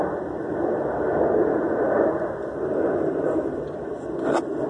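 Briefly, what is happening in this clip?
Uneven rustling and rubbing noise from the phone being handled and brushed against plant leaves, swelling and fading.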